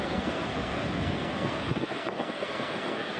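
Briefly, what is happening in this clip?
Steady jet noise from an Airbus A350's Rolls-Royce Trent XWB engines at low power as the airliner taxis, with a faint thin high whine running through it. Wind buffets the microphone with uneven low rumbles.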